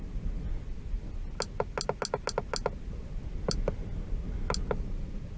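Small plastic buttons on a trail camera clicking as its clock is set: a quick run of presses about one and a half seconds in, then single presses roughly a second apart, each often followed by a softer click.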